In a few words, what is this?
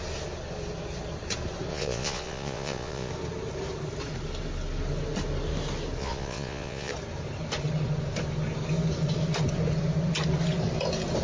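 drain clearing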